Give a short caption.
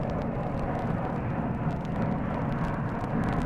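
Steam train heard on an old vinyl LP field recording: a steady rumbling rush of the moving train, swelling and easing slightly, with no whistle. Record-surface clicks and crackle run through it.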